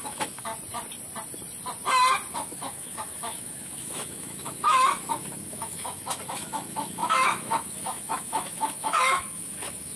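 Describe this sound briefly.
Chickens clucking.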